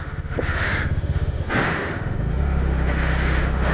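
Scooter engine running under way at a low road speed, with a steady low drone. About two and a half seconds in it gets louder and fuller as the throttle opens and the scooter picks up speed.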